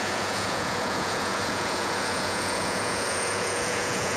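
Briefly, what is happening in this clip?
Seismic vibrator (vibroseis) trucks driving past in convoy, their big diesel engines running loud and steady, with a thin high whine over the engine noise.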